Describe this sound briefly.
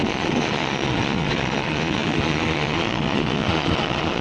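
Boeing P-8A Poseidon's twin CFM56-7 turbofan engines running at taxi power as the jet rolls along the runway: a steady whine over a broad rushing hiss.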